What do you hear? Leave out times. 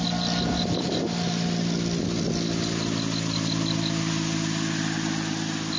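An engine running steadily as a low, even hum, with a few short knocks. A rapid, regular high-pitched ticking comes and goes above it.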